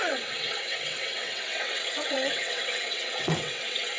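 Water running steadily from a tap into a bath, a continuous hiss. A single sharp knock about three and a half seconds in.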